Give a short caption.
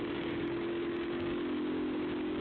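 Motorcycle engine running steadily while riding, its pitch drifting slightly up and down with small changes of speed, under a loud rushing noise of wind on the microphone.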